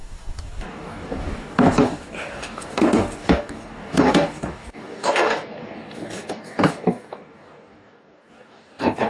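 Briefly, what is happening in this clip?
Handling sounds of radio gear on a wooden table: a run of sharp clicks and knocks as a hard plastic carry case is opened and a small ham radio and its cables are lifted out and set down.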